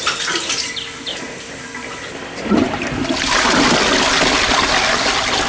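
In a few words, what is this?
water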